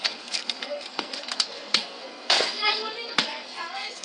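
Handling noise from fingers on the tablet that is recording: a quick run of sharp clicks and taps, then a brief high child's voice a little after halfway, and another click.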